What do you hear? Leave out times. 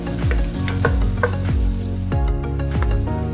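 Garlic, ginger and sliced onion sizzling in hot oil in a stainless steel pan, with frequent sharp clicks and scrapes of a wooden spatula as the onion is pushed in and stirred.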